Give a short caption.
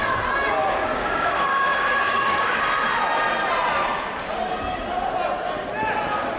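Several people talking at once across a sports hall, the voices overlapping and indistinct.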